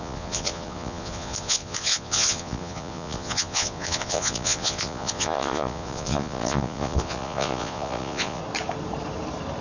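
Sharp clicks and taps of wooden matchsticks and a cardboard matchbox being handled on a hard table top. About five seconds in, a short rasping burst as clear adhesive tape is pulled off its roll.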